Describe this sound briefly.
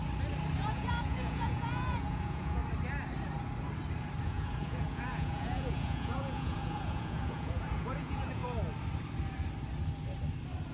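Small go-kart engines running as several karts drive round the track, a steady engine drone, with voices calling out in the background.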